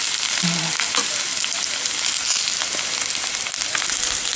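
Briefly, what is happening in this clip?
Sliced potatoes sizzling and crackling as they fry in a hot pan, with the clicks and scrapes of a metal spoon stirring them.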